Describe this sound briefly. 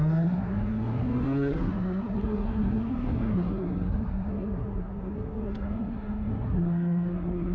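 Road traffic passing close by: cars swell past one after another.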